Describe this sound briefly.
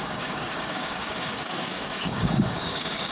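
Steady, high-pitched chirring of insects in the grass.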